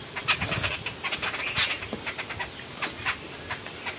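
Eating sounds of two people eating rice and fish by hand: a string of small, irregular smacks and clicks from chewing and from fingers working rice on steel plates.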